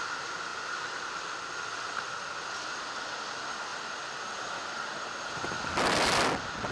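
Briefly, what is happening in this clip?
Steady drone of a light aircraft's engine and propeller mixed with wind rushing through the open jump door.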